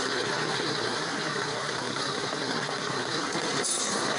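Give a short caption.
A first-generation diesel multiple unit passing close by, its wheels clattering over the rail joints. After a short drop in sound, the unit's underfloor diesel engines run with a steady drone that grows louder as it approaches.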